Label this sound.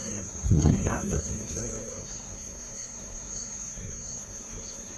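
cricket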